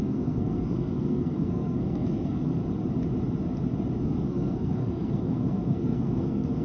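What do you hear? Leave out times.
Steady low rumble of an airliner in flight, the engine and airflow noise heard from inside the cabin, unchanging throughout.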